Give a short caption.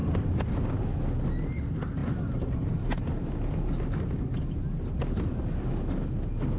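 Steel roller coaster train running along its track, heard from on board: a steady low rumble of the wheels on the rails with wind rushing past, and a few short clatters along the way.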